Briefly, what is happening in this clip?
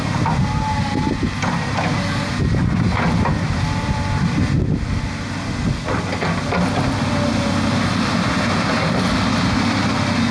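Volvo EC210 tracked excavator's diesel engine running under load as the boom and bucket work. Scattered sharp knocks and a few short squeaks sound over the engine.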